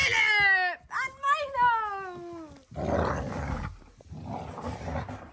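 Alaskan malamute vocalising: two drawn-out woo calls that fall in pitch, the second longer than the first, followed by a stretch of rough rustling noise.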